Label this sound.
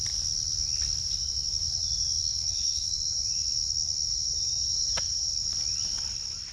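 insects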